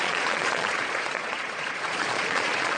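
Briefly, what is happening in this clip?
Audience applauding, with a few shouts and cheers.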